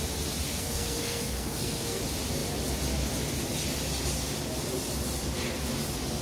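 Steady hissing workshop background noise with a low hum underneath, unchanging throughout.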